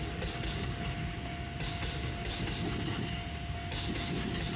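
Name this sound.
train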